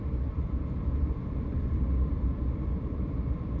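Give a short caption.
Steady low rumble of a car driving at highway speed, heard from inside the cabin: road and engine noise.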